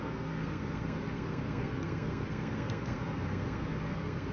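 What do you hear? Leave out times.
Diesel engine of a John Deere utility tractor running steadily at low throttle as it pulls a wagon slowly.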